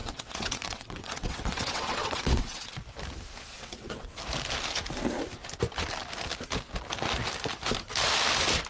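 A knife slitting the tape on a cardboard box and the flaps being pulled open, then brown packing paper crinkling and rustling as it is pulled out, loudest near the end. A single sharp knock comes a little under two and a half seconds in.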